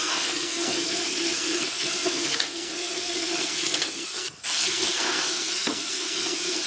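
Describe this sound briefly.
Woodworking in pine: knocks and clicks of boards being handled.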